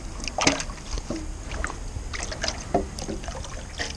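Water sloshing in a handheld clear plastic container, with short splashes and knocks, as the container is lowered and tipped out into the river shallows near the end. A low steady rumble lies underneath.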